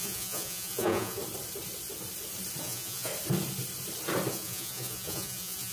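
Overhead kitchen cabinet door being opened and things taken out of it: three sharp knocks, the loudest about a second in and two more in quick succession a little past the middle, over a steady hiss.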